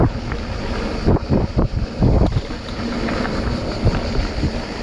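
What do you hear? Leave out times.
Wind buffeting a mountain-bike camera's microphone at speed, over the rumble of a hardtail mountain bike's tyres on a dirt trail, with frequent short knocks and rattles as the bike runs over bumps.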